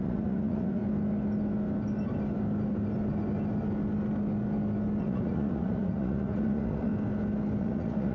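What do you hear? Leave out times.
Airbus A330-300's Rolls-Royce Trent 700 turbofan engines heard from inside the cabin while the airliner taxis onto the runway.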